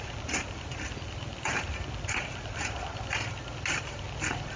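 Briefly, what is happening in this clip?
Hoe blade chopping into garden soil.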